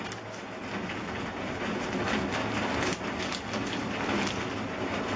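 A plastic bag crinkling as crushed rock sugar is shaken out of it into a glass jar. The sound is a continuous rustle thick with small crackles and clicks.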